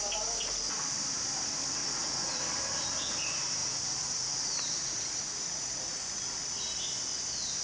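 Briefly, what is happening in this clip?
Steady high-pitched insect chorus, crickets or cicadas.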